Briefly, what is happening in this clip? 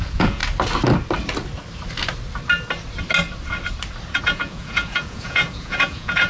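A few sharp scrapes and clicks of a metal hand tool against an aluminium 80/20 extrusion, clearing chips from its freshly tapped end.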